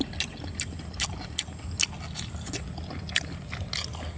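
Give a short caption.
Close-up eating sounds: chewing and biting, with many short sharp clicks at an uneven pace, over a steady low hum.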